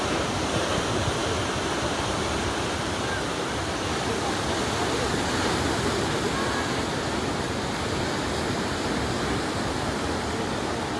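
Surf breaking and washing over a rocky shore: a steady, loud rush of ocean waves.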